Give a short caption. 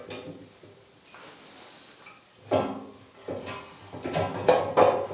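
Heavy steel parts clanking and clinking as a pin is worked into the hydraulic cylinder clevis on the forge press's top die holder.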